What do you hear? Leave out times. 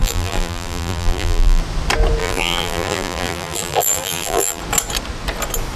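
Metal clinks and rattles of a tube-style spark plug wrench and its bar being worked to loosen the spark plug of a 50cc scooter. Scattered sharp clinks.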